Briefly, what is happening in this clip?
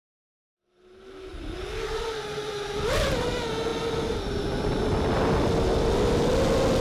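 Brushless motors and propellers of an FPV racing quadcopter whining in flight.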